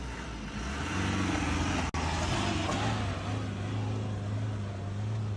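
Force Gurkha's four-cylinder diesel engine pulling hard under full throttle, at a steady pitch, as the 4x4 climbs a steep dirt slope. Its tyres scrabble and spray loose sand. The sound cuts out briefly about two seconds in.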